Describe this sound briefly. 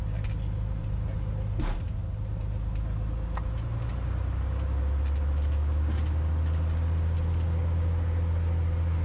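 Cessna 180's six-cylinder piston engine and propeller running steadily during taxi, heard from inside the cabin.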